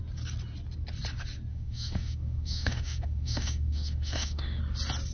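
Magic: The Gathering cards sliding against one another as a handful from a booster pack is flipped through one card at a time, giving short papery swishes about once or twice a second over a steady low hum.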